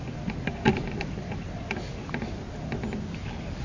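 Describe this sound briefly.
Scattered small clicks, taps and rustles of hands handling a plastic bottle, string and bamboo sticks while setting a trap.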